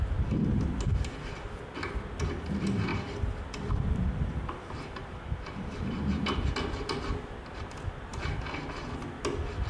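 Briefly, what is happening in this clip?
Irregular light metallic clicks, ticks and small knocks as an adjustment crank handle is turned and worked on its threaded shaft on a steel belt-grinder frame.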